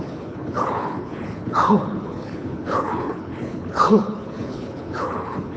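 Hard, labored breathing of a man doing push-ups late in a 300-rep set, a forceful breath about once a second.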